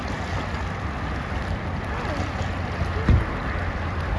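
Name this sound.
river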